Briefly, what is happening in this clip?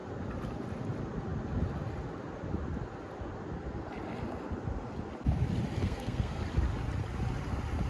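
Wind buffeting the microphone over small sea waves washing in the shallows.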